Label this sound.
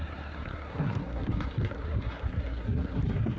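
forklift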